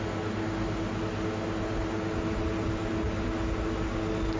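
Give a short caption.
A steady mechanical hum with an even hiss beneath it and a constant tone.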